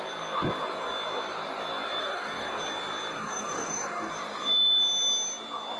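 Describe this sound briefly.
Dyson V8 cordless stick vacuum running steadily as its carpet cleaning head is pushed over carpet: a steady rushing of air with a high motor whine on top.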